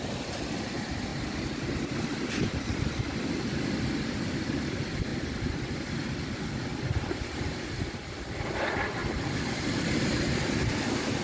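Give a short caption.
Strong storm wind rushing through trees and buffeting the microphone, the gust-front winds of a severe bow-echo thunderstorm.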